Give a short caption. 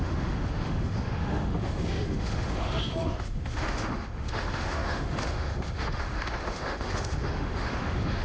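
Wind rushing over an action camera's microphone while a downhill mountain bike runs fast over a rough dirt and rock trail, its tyres and frame rattling steadily. Spectators shout along the course, and a few short high squeaks cut through.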